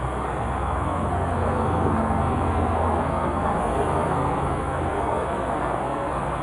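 Steady low rumble with a deep hum underneath, a little louder in the middle.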